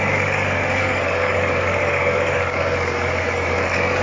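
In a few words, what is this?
tractor engine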